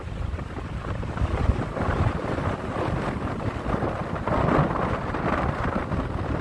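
Gusty storm wind buffeting the microphone over the rush of heavy surf.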